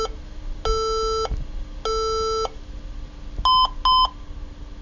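HP ProDesk desktop's startup (POST) error beep code with no display: three long, low beeps followed by two short, higher-pitched beeps, the 3-long, 2-short error pattern.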